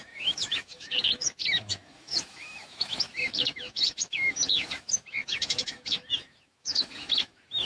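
Small songbirds singing: a steady run of short, high chirps and quick trills.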